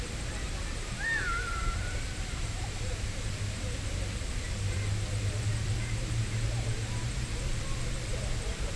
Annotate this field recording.
The ambience surrounding Lake Skannatati. Harriman State Park. Many sounds are heard: water running, visitors chatting, bees, cicadas, and road noise. [Tascam DR-100mkiii & Primo EM-272 omni mics]